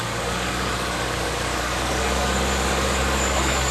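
Chevrolet Colorado ZR2's turbocharged four-cylinder engine running at low revs as the truck crawls through a muddy rut, a steady low engine note that grows a little louder about halfway through.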